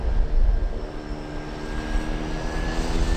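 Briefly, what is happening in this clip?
Lancair Evolution's Pratt & Whitney PT6A turboprop running at taxi power: a steady high turbine whine over a low propeller drone.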